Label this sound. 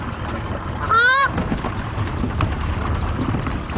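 goose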